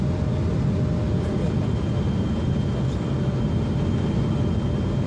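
Steady cabin noise inside an Embraer 175 jet on its descent to land: the rush of its GE CF34 turbofan engines and the airflow, heaviest in the low end, with a faint steady high whine over it.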